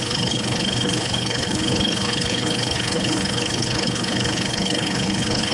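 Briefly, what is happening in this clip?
Steady mechanical whirring of a running film mechanism, with a steady hum underneath and no change in pace.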